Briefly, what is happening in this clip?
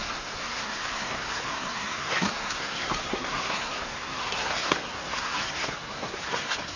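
Steady rush of running water, with scattered sharp clicks and knocks over it.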